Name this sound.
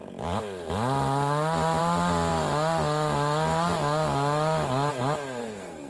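chainsaw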